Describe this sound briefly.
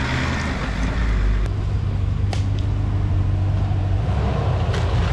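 Nissan Patrol 4x4 engines running as the vehicles drive a muddy off-road track, the engine note rising and falling with the throttle.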